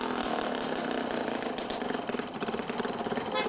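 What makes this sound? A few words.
motorcycle engine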